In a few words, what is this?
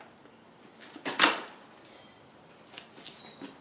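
table saw stand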